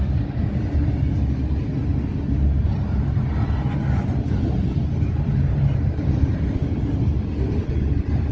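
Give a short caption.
Freight train of Herzog ballast cars rolling past close by: a steady low rumble of steel wheels on rail, with scattered clicks and clanks throughout.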